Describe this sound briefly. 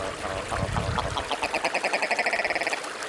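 Male willow ptarmigan calling.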